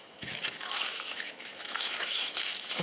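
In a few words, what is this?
paper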